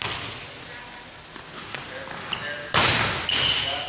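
A volleyball being hit in a passing drill: a sharp smack just after the start, then a louder smack about three seconds in that rings on in the gym hall, followed by a short high squeak.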